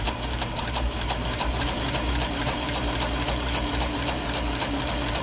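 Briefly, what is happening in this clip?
Juki sewing machine stitching a seam through several pinned layers of fabric: a fast, even patter of needle strokes over the motor's hum.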